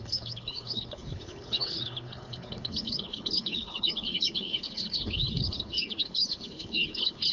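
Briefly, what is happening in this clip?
White-spotted bluethroat singing.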